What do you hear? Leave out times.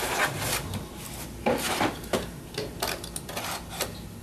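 A cardboard mailing box being opened by hand: scattered tearing and scraping of tape and cardboard.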